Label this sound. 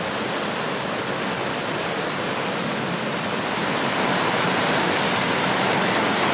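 stream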